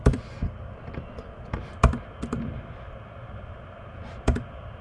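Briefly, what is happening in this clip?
Typing on a computer keyboard.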